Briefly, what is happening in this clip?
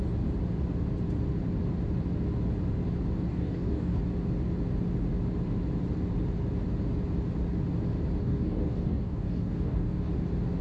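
Airbus A220 airliner cabin noise in flight: a steady rush of air and engine rumble from the Pratt & Whitney PW1500G geared turbofans.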